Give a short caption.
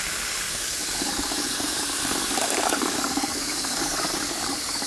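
Small cordless drill running steadily, its mixing paddle churning the liquid urethane and pigment in a plastic bucket.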